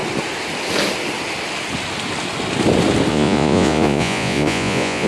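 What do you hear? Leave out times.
Small waves breaking on a sandy beach.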